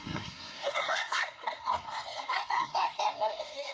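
A woman laughing in a high-pitched voice, her pitch jumping up and down.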